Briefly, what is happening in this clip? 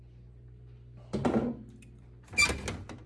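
Chrome car trim pieces being moved about inside a cardboard box: a few knocks and rattles of metal against metal and cardboard.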